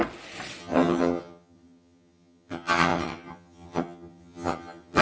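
Hard plastic drywall taping tool being handled out of its cardboard packaging. There is a rustle of cardboard and packing at first, then after a short pause a series of sharp plastic clicks and knocks as it is turned and handled.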